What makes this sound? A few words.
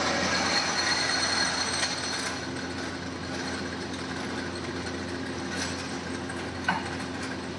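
drill press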